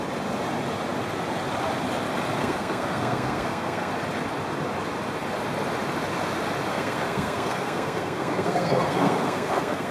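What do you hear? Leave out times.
Sea surf washing against the rocky shore below, mixed with wind noise on the microphone, swelling louder several times.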